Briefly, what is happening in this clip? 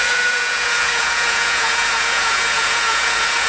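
Dremel rotary tool with a sanding drum running steadily as it sands a bevel into EVA foam.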